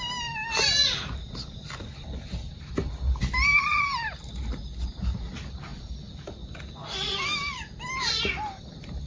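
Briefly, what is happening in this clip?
Young kittens meowing: a string of high-pitched calls.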